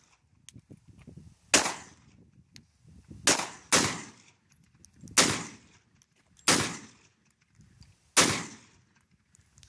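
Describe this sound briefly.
Diamondback AR pistol fired semi-automatically: about two dozen single shots, each with a short ringing tail.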